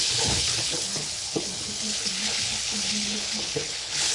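Rice frying in oil with seasonings in a large aluminium pot, sizzling steadily, while a spoon stirs it and scrapes against the pot, with scattered clicks. The rice is being sautéed in the oil before the water goes in.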